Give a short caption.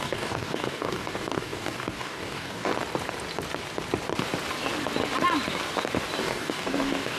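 Heavy rain falling on shallow floodwater and wet ground, a dense, even patter of drops.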